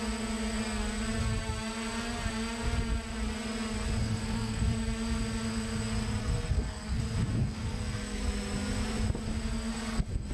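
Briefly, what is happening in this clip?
Hexacopter drone's motors and propellers, heard from the rig it carries.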